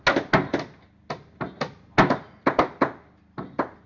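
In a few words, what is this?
hammer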